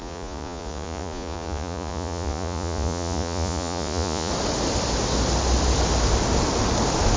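A gust of wind buffeting the microphone: a rushing noise with a deep rumble, growing steadily louder.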